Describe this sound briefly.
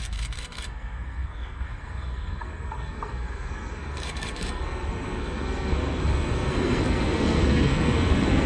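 Class 755 Stadler FLIRT bi-mode multiple unit running on diesel as it approaches and passes close by, a deep engine rumble and wheel-on-rail noise.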